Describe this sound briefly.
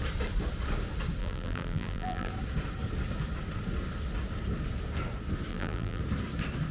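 Steam-hauled train running on the line.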